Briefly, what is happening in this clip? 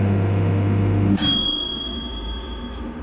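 Electrolux EMG23K38GB 23-litre microwave oven running with a steady hum.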